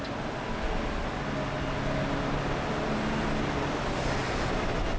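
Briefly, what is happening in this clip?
Volvo L180H wheel loader's six-cylinder diesel engine working under load as the machine drives and pushes sugar beets with its wide bucket.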